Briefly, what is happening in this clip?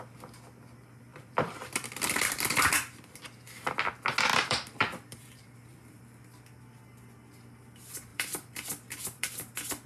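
A Major Arcana tarot deck being shuffled by hand.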